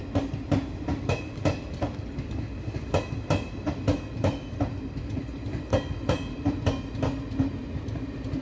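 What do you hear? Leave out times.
Indian Railways passenger coaches rolling past at speed, their wheels clicking rapidly and repeatedly over the track above a steady rumble and hum.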